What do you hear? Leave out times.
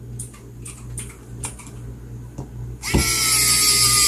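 Pen-style electric precision screwdriver driving a small screw into a headphone earcup: a click.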